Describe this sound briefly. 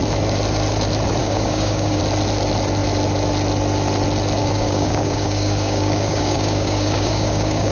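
BMW R1200GS motorcycle's boxer twin engine running under way, over a steady hiss of wind and tyres on gravel.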